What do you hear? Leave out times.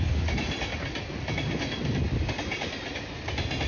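A train's cars rolling past, their wheels clicking over the rail joints in a steady rhythm over a low rumble.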